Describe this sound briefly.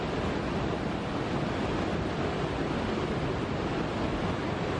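Steady rushing roar of white-water rapids pouring over granite ledges at Screw Auger Falls on the Bear River.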